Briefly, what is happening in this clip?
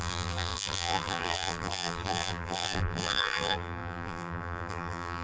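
Brass Trangia spirit burner being handled.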